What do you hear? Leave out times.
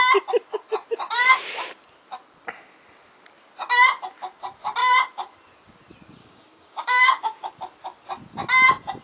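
A Rhode Island Red hen calling over and over.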